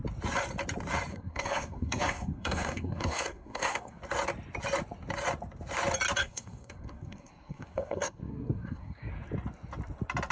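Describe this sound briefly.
Motor-driven meat grinder running steadily with a mechanical hum while grinding bars of soap.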